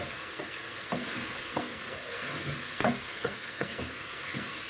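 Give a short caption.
Chopped tomato, garlic, ginger and onion sizzling in hot oil in a nonstick pan, with a steady hiss. A wooden spoon stirs them, scraping and tapping against the pan in frequent light knocks.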